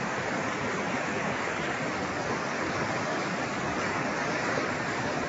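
Steady rush of a muddy river in flood, running fast and high over its banks.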